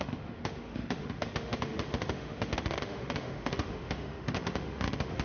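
Fireworks going off in a rapid, irregular string of sharp bangs and crackles, several a second without a pause.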